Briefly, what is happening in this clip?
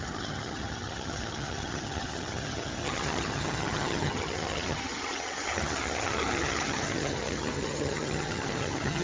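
Small creek running over a shallow rocky riffle.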